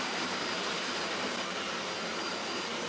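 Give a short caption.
Vacuum cleaner running with a steady hiss.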